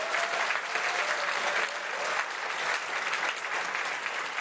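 A large audience in an auditorium applauding, a dense, steady clapping.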